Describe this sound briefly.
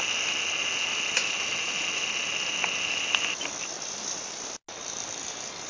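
Small electric motor from an Oral-B Pulsar vibrating toothbrush running a toy boat's aluminium propeller in bath water: a faint, steady high whine, quiet with the propeller in the water.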